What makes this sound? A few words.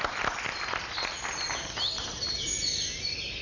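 birdsong recording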